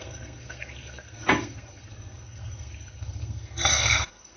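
Metal ladle stirring thick curry gravy in a steel pot: faint wet stirring with a clink about a second in and a short scrape near the end, over a low steady hum that cuts off suddenly.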